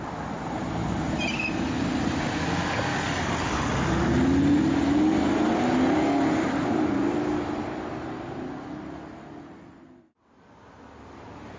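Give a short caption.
Car engines in two short clips. First an engine is revved, its pitch falling and rising.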